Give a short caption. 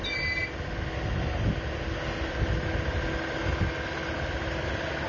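Tourist road train's engine running with a steady drone as it carries the open passenger wagon along.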